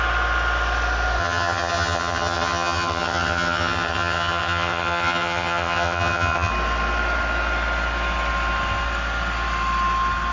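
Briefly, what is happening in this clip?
Kubota L3901 compact tractor's three-cylinder diesel engine running steadily under load as it pushes snow with a front plow blade, with a steady high whine over the engine note.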